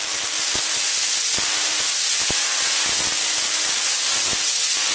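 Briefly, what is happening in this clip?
Homemade spark-gap Tesla coil running, a steady loud hissing buzz of its spark discharge.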